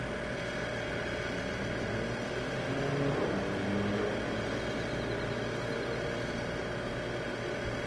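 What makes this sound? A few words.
machine hum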